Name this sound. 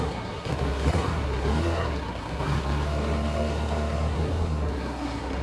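forklift engine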